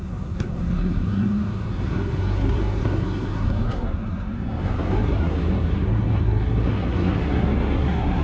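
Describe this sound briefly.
Honda Super Cub C125's 125 cc single-cylinder four-stroke engine picking up speed.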